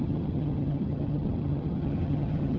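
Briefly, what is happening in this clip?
Ocean surf breaking and washing up the beach, a steady rushing that swells a few times, with wind rumbling on the microphone.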